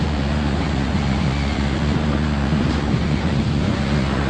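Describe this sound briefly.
Steady rush of airflow buffeting the microphone of a camera mounted outside a Jodel DR1050 light aircraft in flight. The engine and propeller drone sits low underneath it.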